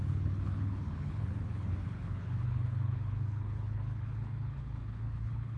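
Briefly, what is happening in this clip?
Steady low rumble of vehicle engine noise.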